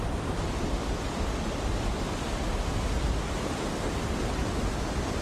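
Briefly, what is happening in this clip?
Ocean surf breaking on a beach.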